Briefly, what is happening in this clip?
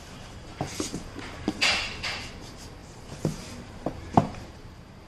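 A cardboard tablet box being handled and turned over: several light knocks and taps of the box and its lid.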